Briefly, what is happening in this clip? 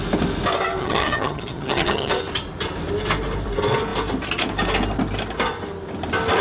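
Komatsu HB215LC excavator running with a steady hum and whine, while many sharp knocks and scrapes ring out as rocks clunk against each other and against the steel grapple while they are gripped and set down.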